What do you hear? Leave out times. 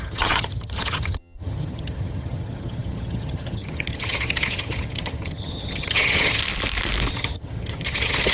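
Hands squeezing and kneading slime and squishy slime toys: dense crackling and crinkling bursts.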